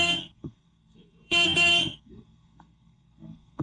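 Two short horn blasts, each about half a second long and about a second and a half apart, as loud as the nearby speech.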